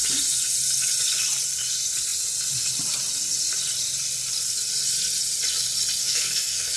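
Cumin seeds sizzling in hot oil in an aluminium pressure-cooker pot on a gas stove: a steady hiss.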